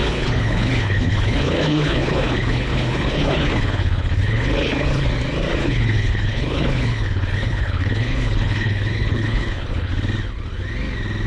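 Honda Africa Twin's parallel-twin engine revving up and down over and over under load on a steep, rocky trail climb, its pitch rising and falling about every second.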